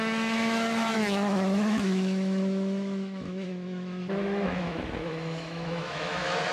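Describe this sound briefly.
Hyundai i20 N Rally2 rally car driven flat out. Its turbocharged four-cylinder engine note climbs and drops again and again as it shifts gears and lifts for corners.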